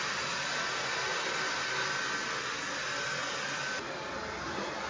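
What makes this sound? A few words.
room tone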